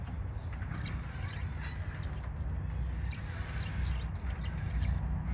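Birds calling outdoors in short, scattered chirps and calls, over a steady low rumble.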